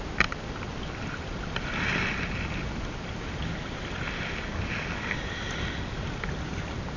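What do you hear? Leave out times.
Steady wind buffeting the microphone, with small waves lapping and splashing against a rocky shoreline.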